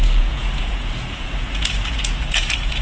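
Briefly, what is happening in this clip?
Chicken broth at a rolling boil in a stainless steel pot: steady bubbling with a scatter of small pops and crackles, over a low steady hum.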